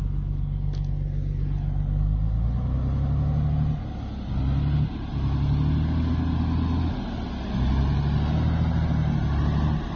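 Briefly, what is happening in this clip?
Engine of a stuck drilling-rig truck running steadily.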